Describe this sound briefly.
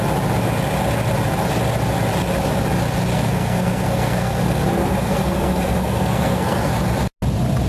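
A boat's engines running steadily under way, a low drone mixed with the rush of water from the churning wake.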